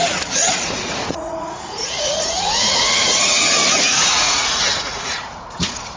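High-pitched electric motor whine rising in pitch, with a hissing rush that swells and then fades, and a sharp click near the end.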